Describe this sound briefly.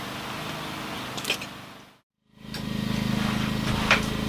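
Metal hurricane lanterns and a plastic jug of lamp oil being handled on a wooden table: scattered light clicks and knocks.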